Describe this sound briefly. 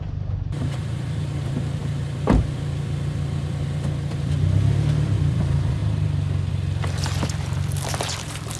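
Toyota seven-seat SUV's engine running slowly with a steady low hum as its tyres roll over asphalt and crushed fruit.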